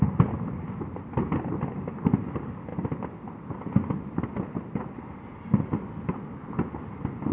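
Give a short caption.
Neighborhood consumer fireworks and firecrackers going off all around.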